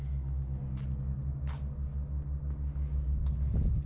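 Steady low rumble with a constant hum: the Deutz-Fahr 8280 tractor's six-cylinder diesel engine idling.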